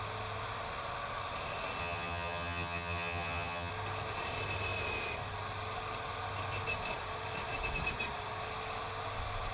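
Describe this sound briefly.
Corded electric drill, clamped to a bench as a makeshift grinder, running continuously while the sharp end of a steel garage door spring hook is pressed against it to deburr it. A steady high motor whine with a grinding hiss, its pitch dipping slightly now and then as the steel is pushed against it.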